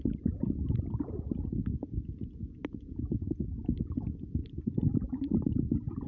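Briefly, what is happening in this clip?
Muffled underwater sound from a submerged camera microphone: a continuous low rumble of moving water with gurgling now and then.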